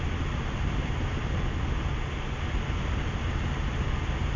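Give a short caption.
Helicopter engine and rotor noise heard from inside the cabin: a steady, loud drone with a strong low rumble.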